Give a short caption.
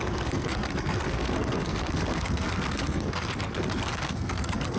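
Can-Am Maverick side-by-side driving fast on a rough dirt track: engine running under heavy wind buffeting on the microphone, with many short clicks and rattles.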